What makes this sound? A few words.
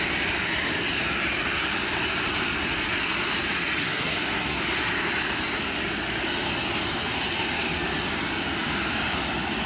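jet engine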